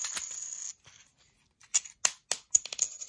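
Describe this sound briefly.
Plastic clicks and clatter of a green toy mini-disc shooter being picked up, worked, aimed and loaded, with small plastic discs clattering on a wooden floor.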